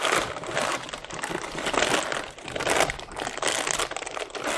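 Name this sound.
plastic bag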